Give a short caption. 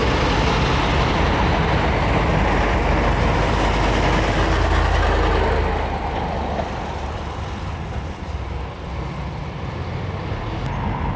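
Heavy diesel lorries passing one after another, their engines and tyres swelling as each comes near and fading as it goes.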